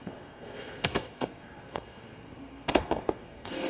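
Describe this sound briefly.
A string of sharp knocks and clicks from a handheld phone being handled and bumped, a few in quick pairs.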